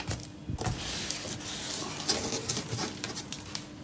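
Cardboard box flaps being opened and folded back, making a scraping rustle with a few light clicks.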